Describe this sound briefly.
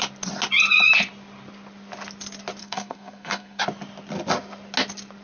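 A kitchen knife slicing through cabbage on a plastic cutting board in quick strokes.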